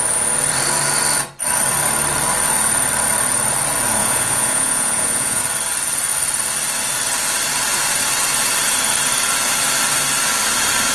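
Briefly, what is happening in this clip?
Cordless drill running steadily with a high whine as its bit slowly bores into glazed ceramic wall tile.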